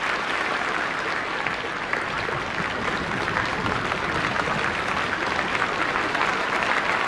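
Large hall audience applauding steadily at the end of a speech: many hands clapping together in a dense, unbroken wash.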